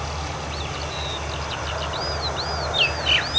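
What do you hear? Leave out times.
Birds calling.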